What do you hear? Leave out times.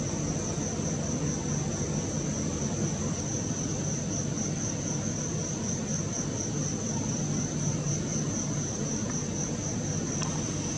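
Crickets chirring in a steady, high, continuous trill, over a low steady rumble.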